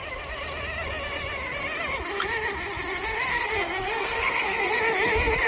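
Electric motor and geartrain of an RC scale trail truck whining as it crawls, the pitch wobbling up and down as the throttle is fed in and out and getting louder as the truck comes closer. A single sharp click about two seconds in.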